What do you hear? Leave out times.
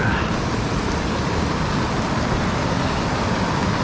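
Steady rushing of the Youghiogheny River's rapids, an even wash of water noise.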